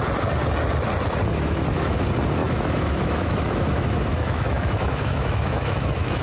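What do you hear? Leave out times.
Motorcycle ridden hard at speed: the engine runs under heavy wind noise rushing over the rider's microphone, loud and steady throughout.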